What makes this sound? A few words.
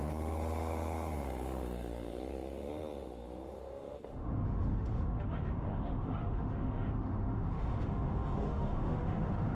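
car interior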